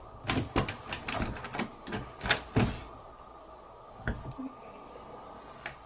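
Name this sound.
doorknob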